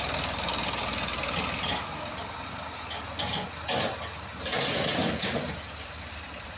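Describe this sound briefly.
New Holland 3037 tractor's diesel engine running as it hauls and tips a trolley of soil.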